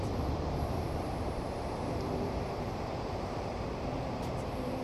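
Steady rushing wind noise buffeting an open-air action-camera microphone, with a heavy irregular low rumble and ocean surf in the background.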